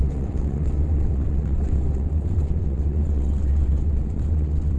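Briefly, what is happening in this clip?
Jet airliner rolling along the runway after landing, heard from inside the cabin.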